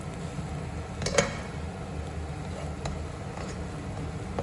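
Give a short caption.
Spatula stirring and tossing fried instant noodles in a frying pan.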